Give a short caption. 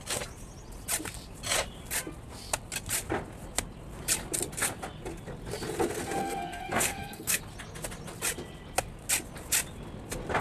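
Mason's trowel working cement-sand plaster onto a brick wall.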